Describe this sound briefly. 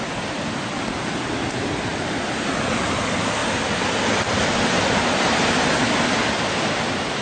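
Ocean surf breaking and washing over rocks and boulders.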